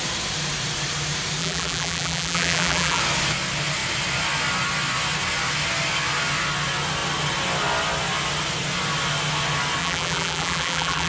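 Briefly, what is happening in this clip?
CNC stone-working centre milling into a solid stone block with its water-cooled spindle tool: steady machine running with a constant hum under a strong hiss.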